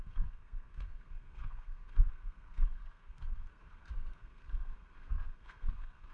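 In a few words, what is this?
footsteps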